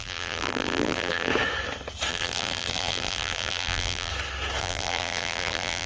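Skis scraping through chopped-up snow in a series of turns, the noise swelling and fading with each turn, over a low wind rumble on the microphone.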